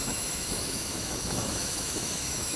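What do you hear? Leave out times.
A few handling clicks.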